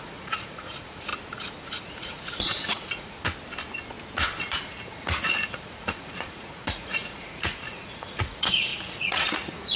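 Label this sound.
mattock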